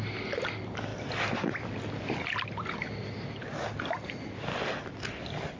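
Shallow seawater sloshing and splashing while a freshly landed sea trout is handled and unhooked, with a few small knocks and splashes scattered through it.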